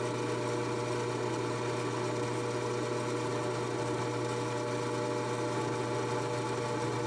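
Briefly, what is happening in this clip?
Rusnok mini mill's spindle running at constant speed, a steady hum with a higher whine, while a 9/64-inch carbide end mill plunges through an old scope base hole in a steel rifle receiver.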